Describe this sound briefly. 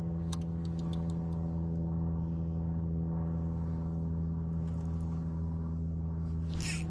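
A boat motor humming steadily.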